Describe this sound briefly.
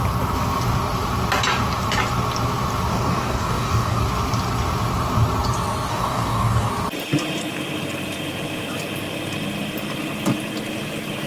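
Breaded chicken croquettes deep-frying in a pan of hot oil: a steady sizzle with scattered crackles and pops, a short fry only to brown the crust.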